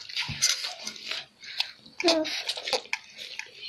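A child slurping and chewing instant noodles at close range: a run of short, wet sucking and smacking sounds, loudest a little over two seconds in.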